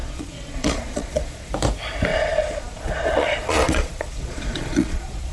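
Trading cards and torn wrapper pieces handled on a tabletop: a few sharp taps, the loudest about four seconds in, with faint rustling between.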